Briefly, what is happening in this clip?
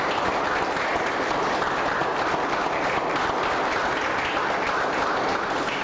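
Audience and panel applauding: steady, dense clapping.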